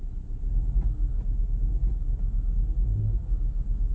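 VW Jetta MK6 engine idling steadily, heard from inside the cabin, running on a newly replaced throttle body.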